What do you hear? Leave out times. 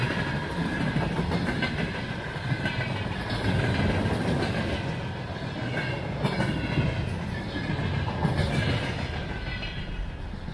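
Loaded freight wagons of a long train rolling past close by: steady wheel-on-rail rumble with the rhythmic clickety-clack of wheelsets crossing rail joints.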